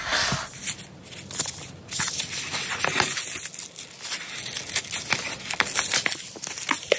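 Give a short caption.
Hands opening a kraft cardboard box and handling the paper pieces inside, with scattered rustles and clicks.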